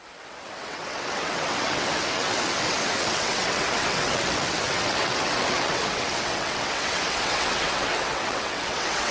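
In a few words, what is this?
noise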